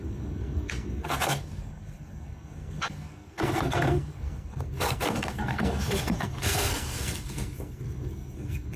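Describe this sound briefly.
Household handling sounds.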